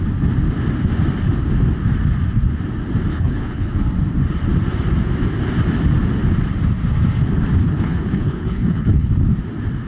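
Wind buffeting the microphone on a fast ride, a heavy, steady rumble that eases slightly near the end.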